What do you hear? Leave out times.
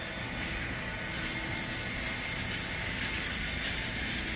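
Steady rumble and hiss of airport apron noise from aircraft and ground equipment.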